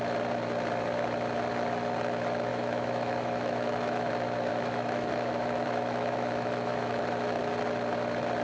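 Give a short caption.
Kolb Kolbra ultralight's engine and propeller droning steadily, heard from inside the cockpit.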